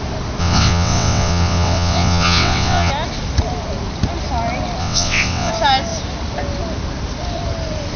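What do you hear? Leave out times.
A volleyball being struck by players' hands and forearms during a rally.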